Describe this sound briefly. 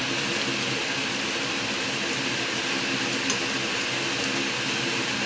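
Batter fritters frying in hot oil in a pan, a steady sizzle, over a steady low hum.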